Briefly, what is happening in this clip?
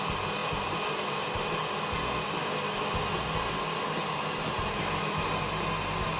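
Tilt-head stand mixer running fast and steadily, its wire whisk beating cold cream into whipped cream in a steel bowl; an even motor whine.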